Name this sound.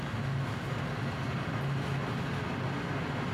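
train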